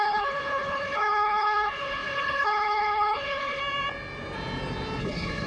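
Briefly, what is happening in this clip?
Two German two-tone fire service sirens (Martinshorn), one a Hella siren horn, sounding at once and out of step. Each alternates steadily between a high and a low tone.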